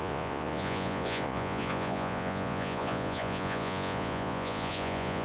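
Welsh corgi chewing a small biscuit treat taken from a hand: a few short, sharp crunches in the first three and a half seconds, with fainter ones later, over a steady low hum.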